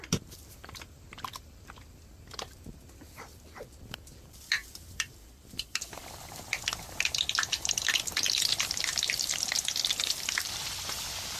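A few light clicks and knocks, then floured chicken pieces dropped into hot oil start crackling and sizzling about five and a half seconds in. The crackle is busiest through the middle and settles into a steady frying hiss near the end.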